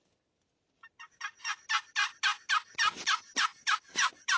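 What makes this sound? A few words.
turkey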